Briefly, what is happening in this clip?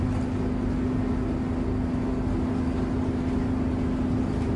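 Scania DC9 nine-litre six-cylinder diesel engine of a Scania K94UB city bus running under way, heard inside the passenger cabin as a steady hum with road noise.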